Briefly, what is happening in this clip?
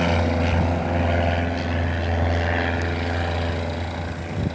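Paramotor engine running steadily at low throttle.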